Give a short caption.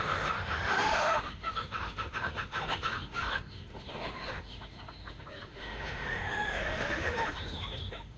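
Gamefowl chickens clucking and calling on and off.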